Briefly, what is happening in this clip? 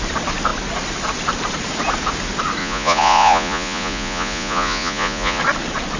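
Waterfowl calling.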